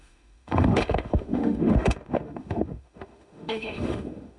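Handling noise from a phone camera being gripped and moved by hand: a run of knocks and clatter, then a short rustle near the end.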